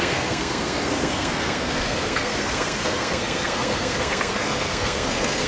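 A steady, even rushing noise with low rumble and a few faint ticks.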